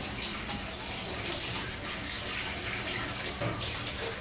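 Water running from a kitchen tap, a steady hiss that cuts off near the end.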